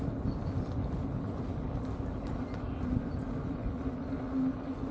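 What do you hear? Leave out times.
Wind buffeting the microphone and tyre rumble from a bicycle rolling along a paved road, with a low hum that drifts slightly in pitch.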